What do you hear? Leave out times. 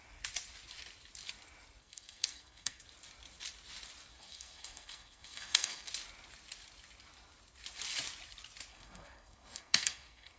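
Dry leaf litter and twigs crunching and rustling in irregular bursts under the feet and hooves of people and a trapped, struggling mouflon on the forest floor.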